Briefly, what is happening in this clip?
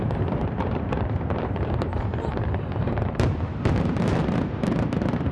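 Fireworks display: a dense, continuous barrage of booming bursts.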